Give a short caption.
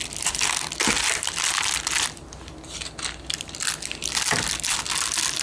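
Paper sandwich wrappers and plastic take-out trays crinkling and rustling in irregular bursts as wrapped sandwich halves are handled and set in place.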